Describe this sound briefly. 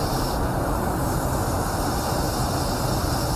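Steady rushing noise of aircraft in flight during air-to-air refuelling.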